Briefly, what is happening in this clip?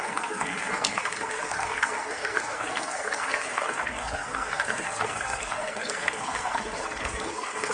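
Shallow stream water running and trickling over boulders, a steady even rush.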